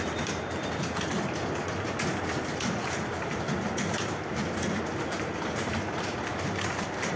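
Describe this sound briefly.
Computer keyboards clicking as several people type at once: irregular, overlapping keystrokes.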